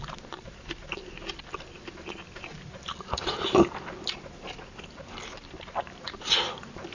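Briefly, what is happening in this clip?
Close-miked eating sounds of a man chewing mouthfuls of rice taken by hand: soft wet chewing, lip smacks and small clicks.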